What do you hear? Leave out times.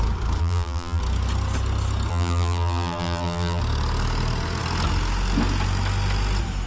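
Tractor diesel engine idling steadily.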